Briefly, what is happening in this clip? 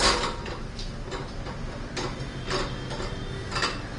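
Irregular sharp taps and knocks on a wooden block held against a car radiator's top tank, about ten in all.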